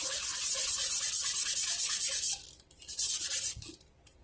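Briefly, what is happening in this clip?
A 320-grit abrasive pad rubbed back and forth over a mandolin's metal frets, in runs of scratchy strokes broken by short pauses.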